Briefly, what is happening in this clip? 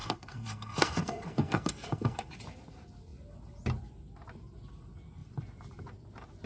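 Handling noise of a power adapter cable taken out of a cardboard box and plugged into a satellite TV receiver: scattered rustles, clicks and knocks.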